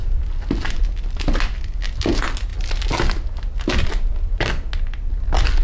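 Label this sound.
footsteps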